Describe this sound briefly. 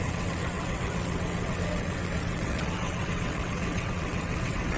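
A heavy engine running steadily at idle.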